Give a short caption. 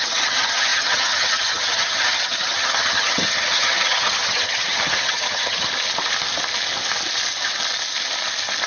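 Food frying in hot oil in a cooking pot.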